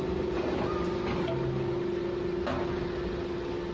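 Hydraulic power unit of a solder billet peeling machine, its electric motor and pump running with a steady hum. A sharp clank comes about two and a half seconds in, with a couple of lighter ticks a little before it.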